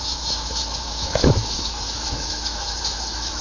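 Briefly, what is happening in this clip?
High-pressure sewer jetter at work in a drain pipe: water hissing and spraying from the nozzle as the hose is fed in, over a steady high whine and a low hum.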